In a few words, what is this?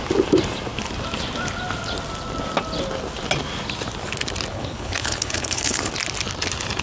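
rooster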